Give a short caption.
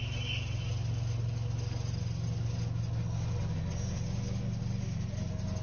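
Miniature train's locomotive running steadily, a constant low drone with faint steady higher tones over it.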